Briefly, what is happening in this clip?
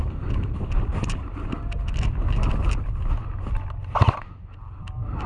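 Footsteps through dry leaf litter and brush, with irregular sharp rustles and twig snaps over a low rumble of movement and wind on a body-worn camera.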